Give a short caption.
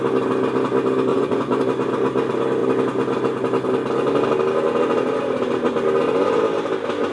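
1995 Johnson 50 HP two-stroke outboard running, its pitch rising and falling a few times as the throttle is worked.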